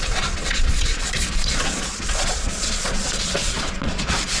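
Hand wet-sanding of a painted bumper with a fine 3000-grit abrasive pad: a run of short, soft rubbing strokes.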